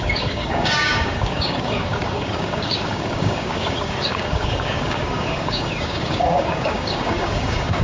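Birds chirping in short high calls throughout, with a chicken clucking once about half a second in. A few soft low thumps come near the end.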